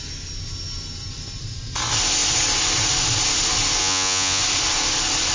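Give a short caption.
Angle grinder's abrasive disc running against a 1070 steel sword blade, grinding off forge scale with a steady hiss and a thin whine.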